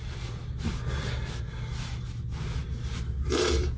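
A man sneezes once, a short sharp burst near the end, which he puts down to his sinuses. Before it there is only faint room noise.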